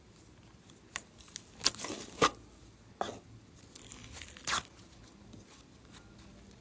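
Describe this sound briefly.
Soft slime worked by hand, kneaded, pressed and pulled apart. It gives faint scattered sticky clicks and pops and a few short tearing sounds.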